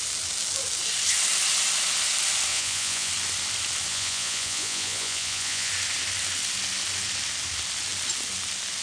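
Marinated pork sizzling and spitting on a hot steel griddle pan over a portable gas stove, a steady frying hiss. It grows louder for a second or two about a second in, as another slice is laid on the pan.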